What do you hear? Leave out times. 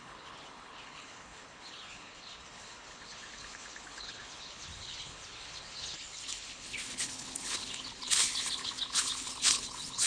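Outdoor nature ambience of birds chirping over a steady background.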